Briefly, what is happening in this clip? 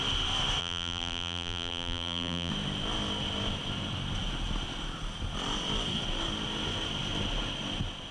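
Husqvarna 250 four-stroke single-cylinder dirt bike engine running under constantly changing throttle as it is ridden over rough ground, heard up close from a helmet-mounted camera.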